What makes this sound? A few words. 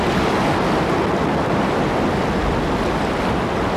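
river rapids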